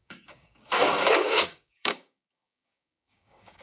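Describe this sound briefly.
Fingerboard on a miniature ramp: the small board's wheels and deck clicking and clattering on the ramp and desk.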